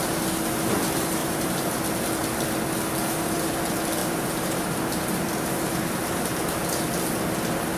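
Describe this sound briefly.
Food sizzling on a hot grill.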